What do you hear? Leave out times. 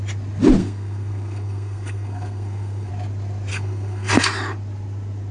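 HP Ink Tank 315 inkjet printer printing a test page.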